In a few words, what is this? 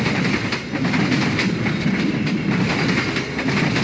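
passenger train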